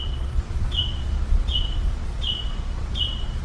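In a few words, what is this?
songbird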